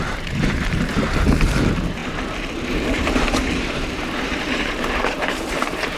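A GT Aggressor Pro mountain bike being ridden on a dirt trail: its knobby Maxxis tyres rolling over dirt and gravel make a steady low rumble. Scattered clicks and knocks from the bike come through, mostly in the second half.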